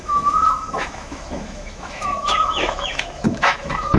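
A bird calls twice in the background, each time a short call that rises and then holds level. Near the end comes a couple of sharp clicks from the car's rear door handle being pulled.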